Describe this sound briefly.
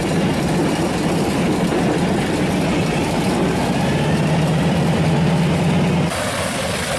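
Radial engine of a propeller plane running at low power while it taxis on grass.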